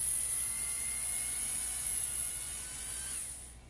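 Small brushed DC motor, driven by Raspberry Pi PWM, running with a high whine and hiss, its pitch rising slowly as the duty cycle steps up. About three and a half seconds in, the whine drops in pitch and the motor winds down to a stop.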